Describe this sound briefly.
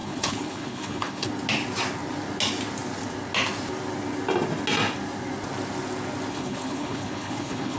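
A utensil stirring a wok of simmering coconut-cream fish stew, clinking and knocking against the pan several times over a steady sizzle.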